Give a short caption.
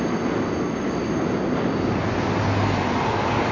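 R142A subway train pulling out around the tight South Ferry loop, its wheels squealing in on-and-off high tones over a steady rumble.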